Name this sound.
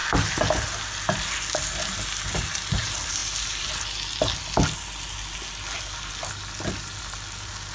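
knife, sizzling food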